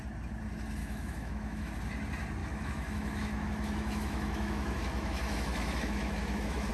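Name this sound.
diesel locomotive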